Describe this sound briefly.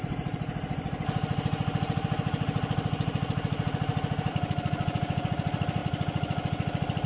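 The engine of a motorized outrigger boat (banca) running steadily at cruising speed with a fast, even chugging beat.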